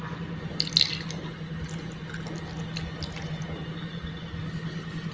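Fish sauce poured from a bottle over raw goatfish in a pot, a liquid splashing and dripping sound, with a sharp clatter about half a second in. A steady low hum runs underneath.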